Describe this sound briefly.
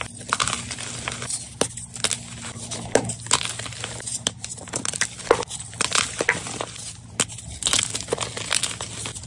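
Blocks of dyed gym chalk crushed and crumbled by hand: dry, crisp crunching with many sharp cracks as the blocks break apart into powder.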